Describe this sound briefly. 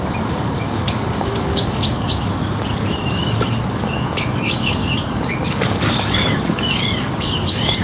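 Small songbirds chirping and singing on and off, with short calls and trills, over a steady background rush.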